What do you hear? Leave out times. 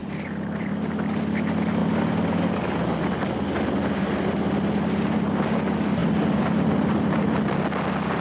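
Motorcycle engines running at road speed, with wind rushing over the microphone.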